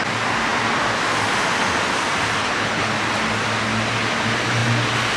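Steady city street traffic: cars driving along a busy avenue with a continuous rush of tyre and road noise and a low engine hum that swells about three and a half to four and a half seconds in. The sound cuts off suddenly near the end to a quieter hiss.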